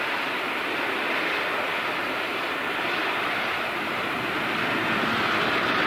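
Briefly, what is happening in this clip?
A long train of Silberling passenger coaches rolling past at close range: a steady rushing rumble of wheels on rail.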